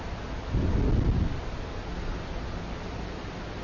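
Steady hiss with a low rumble, swelling briefly about a second in: background noise picked up by the microphone.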